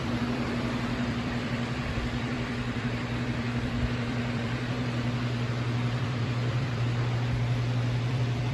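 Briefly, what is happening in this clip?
Electric fans running with a steady whoosh of air.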